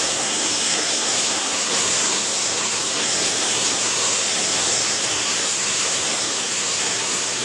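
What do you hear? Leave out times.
Water released through a dam's sluice gates rushing down a concrete outflow channel in white, foaming torrents: a loud, steady rush of water.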